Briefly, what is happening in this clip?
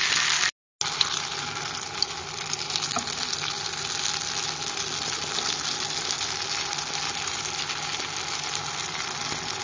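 Burak parcels wrapped in thin pastry sheets frying in hot oil in a pan.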